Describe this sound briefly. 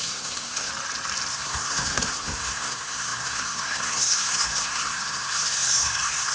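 Tap water running into a stainless steel kitchen sink and splashing against a steel pot.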